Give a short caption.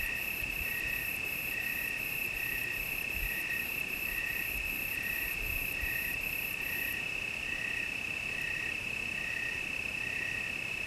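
Crickets chirping.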